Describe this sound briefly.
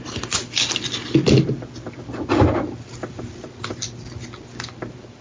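Plastic packaging and card sleeves crinkling and rustling under gloved hands, with scattered sharp clicks and taps as a trading card is taken from its bag.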